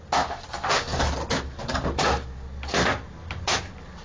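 About six short, sharp knocks at an even pace, roughly one every two-thirds of a second, over a low steady hum.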